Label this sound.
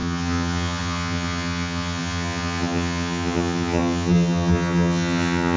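pressure washer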